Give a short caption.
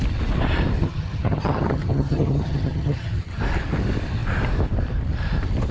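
Strong wind buffeting the camera microphone as a mountain bike descends a dry dirt trail at speed, with the tyres running over loose dirt and the bike knocking and rattling over bumps.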